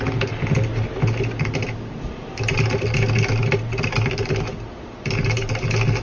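Typing on a computer keyboard in quick runs of keystrokes, with short pauses about one and a half seconds in and again about four and a half seconds in.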